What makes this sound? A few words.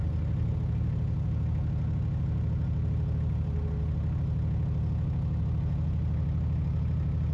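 engine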